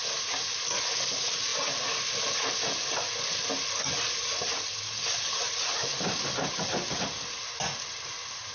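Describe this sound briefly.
Browned onions and garlic frying in oil in a stainless-steel pot, sizzling as they are stirred, with a few sharp clinks of the metal spoon against the pot.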